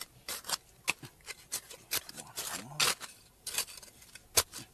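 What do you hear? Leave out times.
A digging tool scraping and striking hard stone in quick, irregular sharp clicks.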